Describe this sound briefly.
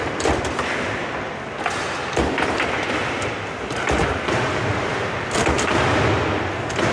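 Foosball table in play: the ball is struck and knocked about by the rod-mounted players, making sharp, irregular clicks and knocks. These sound over a steady background noise.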